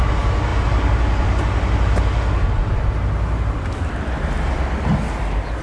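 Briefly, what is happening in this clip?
Volkswagen Caravelle T6's 2.0 TDI four-cylinder turbodiesel idling with a steady low drone.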